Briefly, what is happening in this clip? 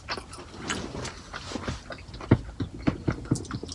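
Almonds being chewed close to the microphone: irregular sharp crunches as the nuts are bitten and ground between the teeth.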